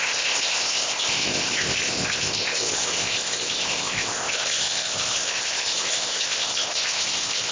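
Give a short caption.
Heavy thunderstorm rain pouring down: a steady, dense hiss with many close drop hits.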